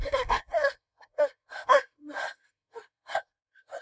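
A woman sobbing in distress: about ten short, gasping, wavering cries in quick succession. A low thump comes in the first half second.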